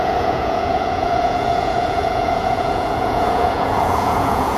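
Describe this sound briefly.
Inside a C751B metro train car running at speed.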